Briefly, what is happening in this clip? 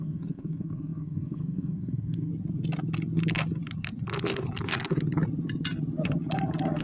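Plastic wrap on a sealed boba drink cup crinkling and crackling in the hand as it is worked open.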